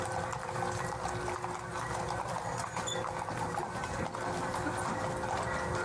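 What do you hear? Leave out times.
Hooves of several horses clip-clopping on a paved street as they walk past, a dense, irregular patter of hoof strikes.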